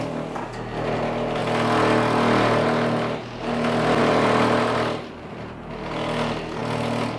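Cable car gondola cabin in motion: a steady mechanical hum with rumbling and rushing that swells and eases several times.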